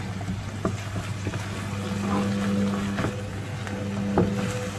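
Minced meat and chopped tomato sizzling in oil in an open frying pan while being stirred with a wooden spatula, which knocks and scrapes against the pan a few times.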